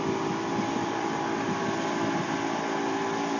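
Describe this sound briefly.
Towboat's outboard motor running steadily at speed, with wake water rushing and wind buffeting the microphone.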